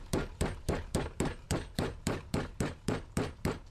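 Rapid, steady pounding of a metal meat-tenderizing mallet on a whole raw octopus on a fillet table, about five blows a second, tenderizing the meat so it is not chewy.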